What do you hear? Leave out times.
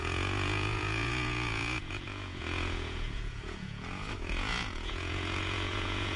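Sport quad (ATV) engine revving hard while it is ridden fast over a dirt motocross track, its pitch climbing through each burst of throttle and dropping off again over and over, with rattle from the machine over the rough ground.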